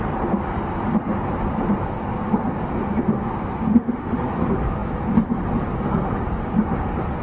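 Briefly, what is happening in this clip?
Interior running sound of a JR East E233-0 series electric train, heard from inside the motor car.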